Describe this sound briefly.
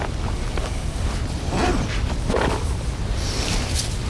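A fabric bag being handled: a few short rasping zipper pulls and rustling of clothing, over a steady low rumble.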